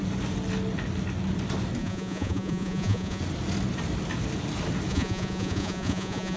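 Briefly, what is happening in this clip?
Metal wire shopping cart being pushed over a tiled store floor: the wheels rumble steadily while the basket and its load rattle with scattered small clicks.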